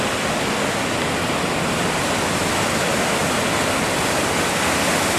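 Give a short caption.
Steady rush of breaking waves and churning sea water. It grows a little louder.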